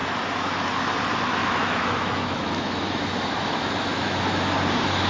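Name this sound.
diesel train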